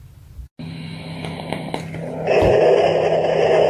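A long breathy exhale lasting about two seconds, starting about halfway in, over a faint steady low hum.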